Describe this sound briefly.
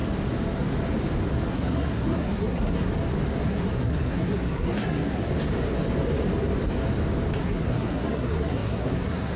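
Strong typhoon wind rumbling over the microphone, with a faint steady hum underneath.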